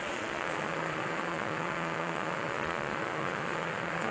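A steady machine hum under a loud, even hiss, with one short sharp click near the end.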